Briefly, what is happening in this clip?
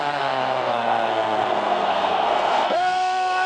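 A Brazilian TV football commentator's drawn-out "Goool!" cry for a goal.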